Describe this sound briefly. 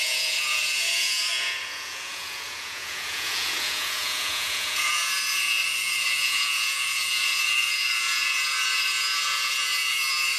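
Handheld electric angle grinder grinding a steel frame, throwing sparks: a steady high-pitched whine with a rough grinding hiss.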